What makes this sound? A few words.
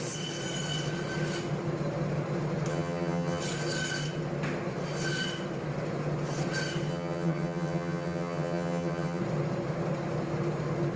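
band saw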